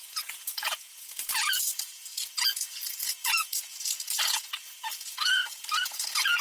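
A quick, uneven run of small clicks and high, short squeaks as screws and small plastic cable connectors are worked loose on an iMac's power supply board.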